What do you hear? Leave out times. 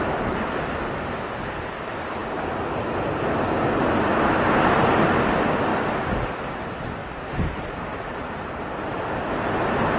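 Sea surf breaking and washing up a sandy beach among rocks, three waves swelling in and draining back one after another.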